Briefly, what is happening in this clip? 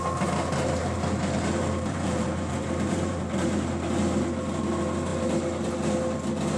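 30 kW rotary grinder (carton chipper) running loaded, shredding empty Tetra Pak and carton boxes into chips. It makes a steady, loud grinding rattle over a constant whine.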